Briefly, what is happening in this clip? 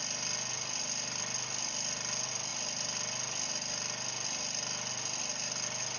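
Electric vibrating base under a wooden resin mould, running with a loud, steady buzz and rattle as it shakes freshly poured polyester resin to lift the air bubbles out.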